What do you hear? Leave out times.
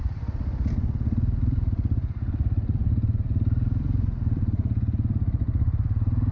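Motorcycle engine running on the move, with wind noise on the microphone.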